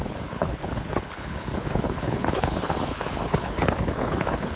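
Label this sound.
street traffic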